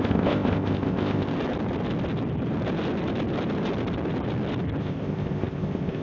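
Wind buffeting the camera microphone: a loud, steady rumbling noise with no clear tones.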